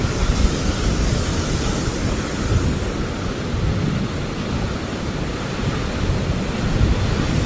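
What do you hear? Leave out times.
Ocean surf breaking on a sandy and rocky shoreline.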